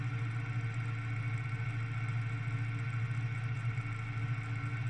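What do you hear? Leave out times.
Single-engine modified pulling tractor's engine idling steadily.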